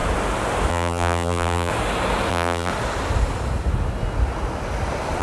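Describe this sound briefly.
Surf breaking and washing up on a sandy beach: a steady rush of waves.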